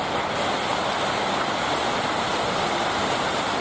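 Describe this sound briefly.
Trocadéro fountain jets spraying and splashing into their basins, a steady rush of falling water.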